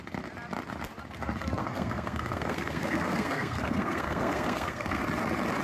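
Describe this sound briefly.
Firecrackers in a burning Ravana effigy going off in a dense, rapid crackle, with a crowd's voices.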